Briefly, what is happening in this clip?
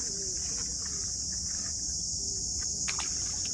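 Scattered clicks and knocks of live shrimp and small fish being shaken from a mesh net bag into a plastic bucket.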